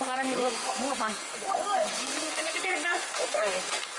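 Casual chatter: the voices of a few people talking near the microphone, not clearly made out.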